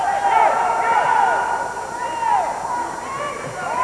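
Indistinct shouting from coaches and spectators in a gym during a wrestling match: short calls that rise and fall in pitch, over a low hubbub.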